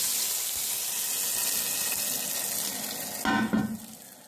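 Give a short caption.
Hot tadka oil with cumin, round chillies and chopped garlic poured from a frying pan into cooked dal.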